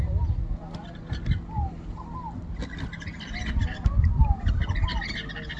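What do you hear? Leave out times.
Birds calling in short, repeated chirps from the trees along the riverbank, over low rumbles at times.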